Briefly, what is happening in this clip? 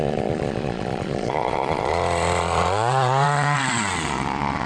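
Eskimo powered ice auger's engine running as it drills a hole through lake ice.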